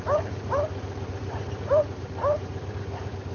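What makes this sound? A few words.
motorcycle, dog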